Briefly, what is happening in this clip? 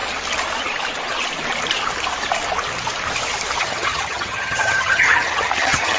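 Water trickling and flowing steadily.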